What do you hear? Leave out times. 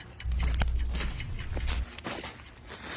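Footsteps crunching and rustling through dry fallen leaves.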